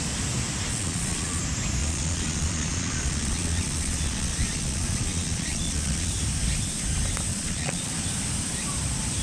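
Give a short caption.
Outdoor ambience: a steady high-pitched insect drone with a few faint bird chirps over a low wind rumble on the microphone.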